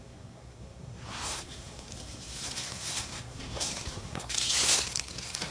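Footsteps crunching and rustling through dry, cut corn stalks and leaves on the ground, starting about a second in and growing louder toward the end.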